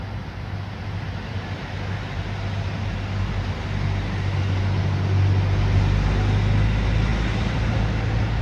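Steady low hum of a motor vehicle engine running, growing louder about halfway through. A short knock of the phone being handled comes near the end.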